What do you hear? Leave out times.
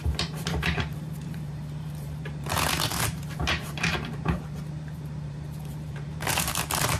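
A deck of tarot cards being riffle-shuffled by hand.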